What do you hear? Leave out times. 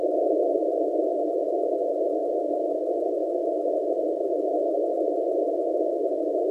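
Icom IC-7200 shortwave receiver hissing with band-limited static through a narrow CW filter on the 20 m NCDXF beacon frequency.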